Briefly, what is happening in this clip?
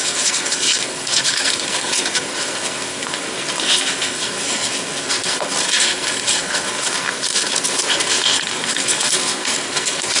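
Paper being folded and creased by hand.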